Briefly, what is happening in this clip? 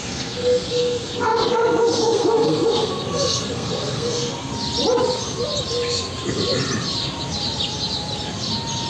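Small birds chirping faintly and often over a quiet outdoor background.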